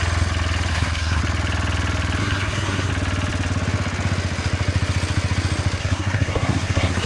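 Wheel Horse C-81 garden tractor's single-cylinder Kohler engine running steadily while the tractor drives, changing about three and a half seconds in to an uneven, pulsing putt.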